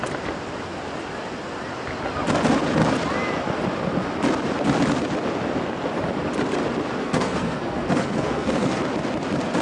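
Aerial fireworks shells bursting: repeated booms and crackles begin about two and a half seconds in and follow roughly every second over a steady rumble.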